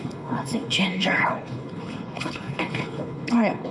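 Chopsticks clicking against plastic food trays and being set down, with a few short hums, and a falling vocal sound shortly before the end.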